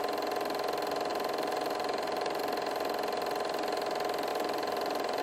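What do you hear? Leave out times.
8mm film projector running: a steady, even mechanical whir.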